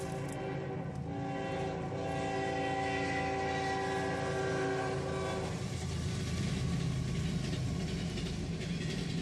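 Union Pacific freight locomotive's multi-chime air horn sounding as it approaches a grade crossing: a short break about a second in, then a long blast held for several seconds. The horn stops about six seconds in, and the heavy rumble and rattle of the passing train takes over, locomotives and then double-stack container cars.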